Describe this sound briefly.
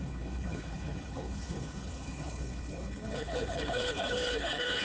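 Vintage Volkswagen buses driving slowly past in a convoy, their engines running in a steady low rumble.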